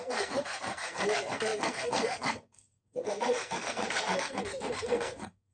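Hand-held hacksaw blade sawing the black end frame of a Daihatsu Terios cabin air filter, rasping in quick back-and-forth strokes. There are two runs of sawing, a short pause about halfway through, and a stop near the end.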